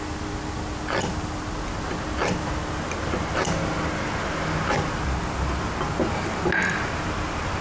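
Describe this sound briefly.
Marking knife scoring layout lines on wood against a steel square.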